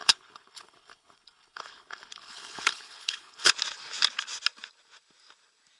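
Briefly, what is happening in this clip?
Close rustling and crackling of a waterproof jacket rubbing against a body-worn action camera, in two spells, each with sharp clicks and knocks on the camera housing.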